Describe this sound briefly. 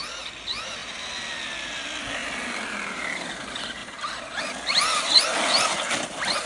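Traxxas Rustler 4x4 VXL RC truck's brushless electric motor on a 3S LiPo, whining as it revs up and down in quick rising and falling glides while the truck drifts on ice and snow.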